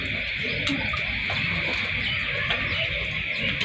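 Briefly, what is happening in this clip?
A steady high-pitched chorus of night creatures.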